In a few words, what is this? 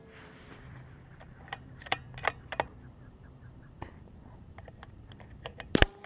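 rifle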